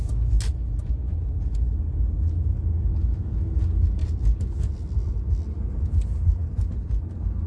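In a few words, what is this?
car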